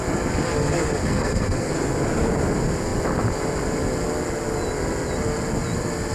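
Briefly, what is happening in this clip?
Yuneec Q500 quadcopter fitted with float pontoons: its four motors and propellers start abruptly and run at flying speed, the pitch of the propeller hum drifting up and down without settling as the motors change speed in flight.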